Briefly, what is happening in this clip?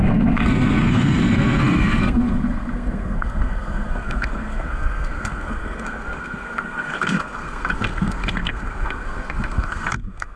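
Scuba diver breathing through a regulator underwater.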